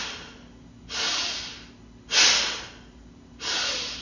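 A woman breathing forcefully in and out into the chest, a yogic chest-breathing exercise. Four strong breaths, about one every 1.2 seconds, a sharper, louder breath alternating with a softer one.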